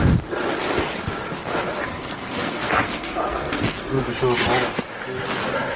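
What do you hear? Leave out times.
Footsteps and rustling of clothing and gear as people move along a dirt trench, with low muffled voices in the background.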